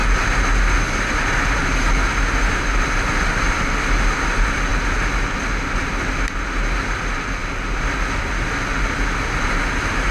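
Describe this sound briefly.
Steady wind rush and road noise from a Honda CBF500 motorcycle cruising at a constant speed, heard through a helmet-mounted camera's microphone, with the engine running underneath.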